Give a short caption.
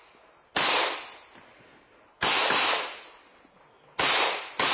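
Handgun shots fired on a practical-shooting stage.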